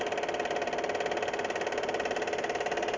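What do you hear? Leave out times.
Cine film projector running: a steady mechanical whir with a fast, even rattle and a constant hum, unchanging throughout.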